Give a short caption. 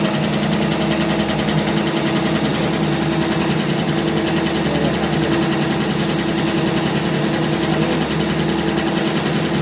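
CNY two-head, 12-needle computerized embroidery machine stitching onto a finished cap held in its cap frame: a rapid, even clatter of needle strokes over a steady motor hum.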